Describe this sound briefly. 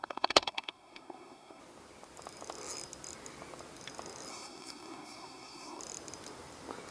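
Spinning reel being cranked as a hooked fish is reeled in.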